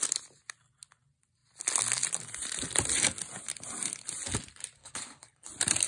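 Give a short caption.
Plastic snack wrappers crinkling as the packages are handled and shuffled.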